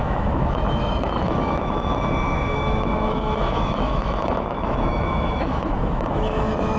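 Aerial fireworks display: a dense, unbroken barrage of bangs and crackling over a continuous low rumble.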